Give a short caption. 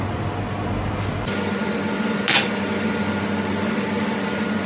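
A knife and cuts of swordfish knocking and clacking on a plastic cutting board.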